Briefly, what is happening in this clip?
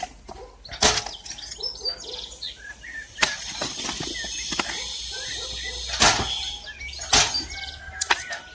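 Homemade spring-loaded lever wood splitter.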